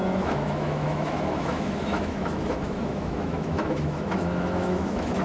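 Subaru Impreza rally car's turbocharged flat-four engine driven hard, heard from inside the cabin, its note jumping up and down in pitch with gear changes. Scattered sharp clicks are heard over the engine.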